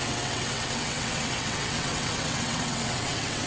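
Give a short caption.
Band sawmill's engine running steadily.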